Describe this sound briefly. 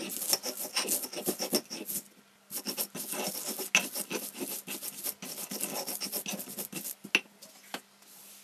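Stone pestle crushing garlic cloves and peppercorns in a flat stone mortar (cobek).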